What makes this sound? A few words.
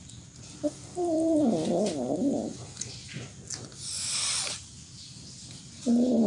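cat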